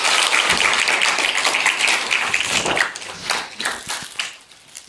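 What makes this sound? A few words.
applause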